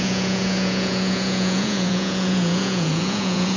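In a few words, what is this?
tractor engine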